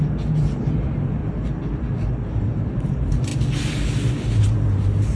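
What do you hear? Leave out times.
Brush pen writing on paper: a string of short, light scratching strokes.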